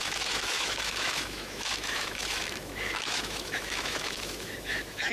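Irregular rustling and scuffing, short noisy bursts spaced about a second apart, with a short pitched vocal sound near the end.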